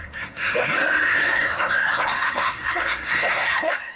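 Several people laughing hard together, the laughter swelling loud about half a second in.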